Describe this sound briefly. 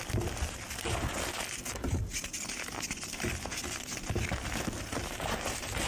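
Hands crushing, raking and dropping dry crumbly grey and green powder: a continuous gritty crunching and rustling, with soft thuds as handfuls are pressed and let fall.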